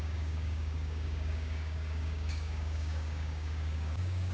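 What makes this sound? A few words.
metal parts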